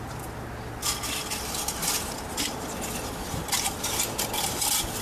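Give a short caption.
Hands handling the parts of a blown Boss CXX12 subwoofer and pulling its burnt copper voice-coil wire loose: irregular scratchy rustles and small sharp clicks of wire, plastic and metal.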